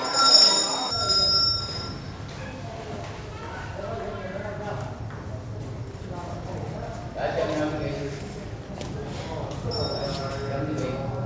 Pulau Pinang, George Town, Penang, Malaysia - drone log 23/02/2013 b
Goddes of Mercy Temple, bells
(zoom h2, binaural)
23 February 2013